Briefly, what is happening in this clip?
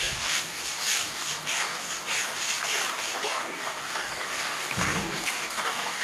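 Water splashing and trickling as men scrub a Kerala tusker's hide by hand in a shallow pool: a continuous run of quick wet rubbing strokes.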